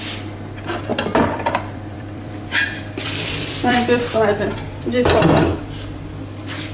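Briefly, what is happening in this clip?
Kitchen dishes and cutlery clinking and knocking on the worktop: several separate clatters, some with a short ring.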